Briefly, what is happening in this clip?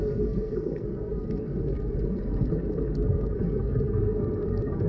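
Underwater sound during a scuba ascent: a steady low drone with faint humming tones, broken a few times by short hissing bursts of a diver's exhaled regulator bubbles.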